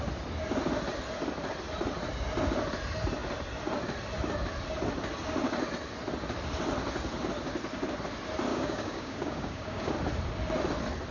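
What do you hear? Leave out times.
Intermodal freight train of container well cars and trailer flatcars passing close by, its wheels clicking in a quick, steady rhythm over the rail joints above a continuous rumble. A steady high ringing tone runs through the passing.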